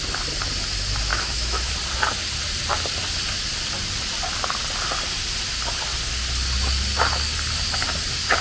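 Outdoor ambience: a steady high-pitched insect drone over a low rumble that swells about seven seconds in, with scattered light ticks and crunches.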